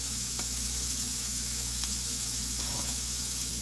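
Rabbit meat sizzling steadily in olive oil in a hot cast iron pan, an even hiss, with a few faint clicks.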